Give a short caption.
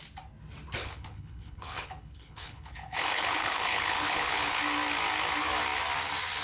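Hand tools working on an AMC 4.2-litre straight-six engine during teardown: ratchet clicking and short bursts of metal-on-metal clatter.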